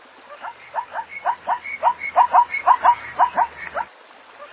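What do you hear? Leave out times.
Zebra calling.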